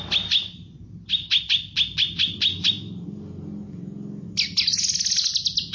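Cucak kinoi leafbird singing: two runs of sharp, evenly repeated chirps at about five a second, then after a pause a faster, higher trill near the end. A low steady hum lies underneath.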